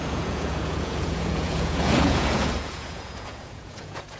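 Motorboat engine running with water rushing along the hull; the rush swells about two seconds in, then the sound dies down as the boat slows toward shore.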